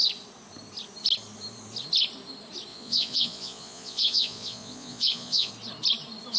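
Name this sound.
bee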